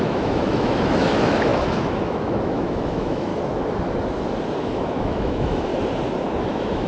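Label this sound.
ocean surf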